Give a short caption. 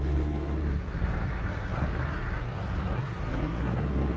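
Yamaha R6 sport motorcycle's inline-four engine running at a steady speed under way, over wind and road noise.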